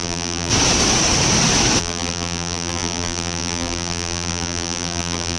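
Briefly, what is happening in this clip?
Loud, steady rushing of floodwater churning at the foot of a concrete dam spillway.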